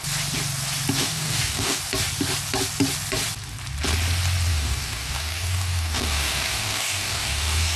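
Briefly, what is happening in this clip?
Minced pork and eggplant sizzling as they are stir-fried in a metal wok. A spatula scrapes and clicks against the pan.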